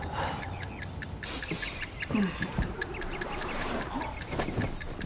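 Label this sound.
ticking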